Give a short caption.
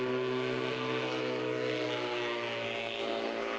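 Small engine of a homemade single-seat helicopter running in flight, a steady buzzing note.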